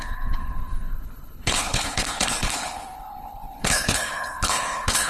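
A Taurus TX22 .22 LR pistol firing Aguila ammunition: one shot, then two quick strings of five, and one more near the end, each shot followed by steel targets ringing. The pistol keeps cycling without a stoppage.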